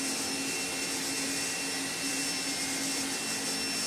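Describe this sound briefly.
Okuma MB-5000HII horizontal machining centre at work, its spindle turning a small coated cutter against the workpiece: a steady mechanical whine over a strong hiss, with several held tones that stay level throughout.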